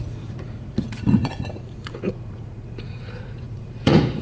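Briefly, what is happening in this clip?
Kitchen handling sounds: a plate clinking and knocking, with scattered knocks and two longer stretches of rustling and scraping, as a frozen burrito is taken from the freezer, set on a plate and put into a microwave.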